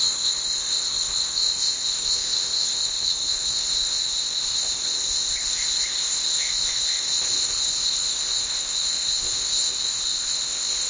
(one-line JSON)
{"title": "Shilin District, Taipei - Early in the morning", "date": "2012-06-23 05:40:00", "description": "Early in the morning, River bank, Sony PCM D50 + Soundman OKM II", "latitude": "25.12", "longitude": "121.57", "altitude": "165", "timezone": "Asia/Taipei"}